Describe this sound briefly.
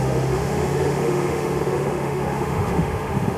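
Airbus A320 jet engines running as the airliner moves along the runway.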